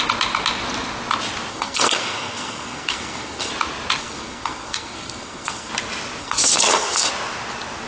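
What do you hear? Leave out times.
A remote-controlled pencil case's small mechanism working in short goes.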